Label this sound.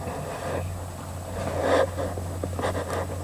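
trading cards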